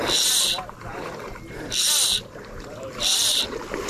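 Fly reel drag buzzing in four short bursts, each about half a second long, as a hooked trout runs and pulls line off the reel.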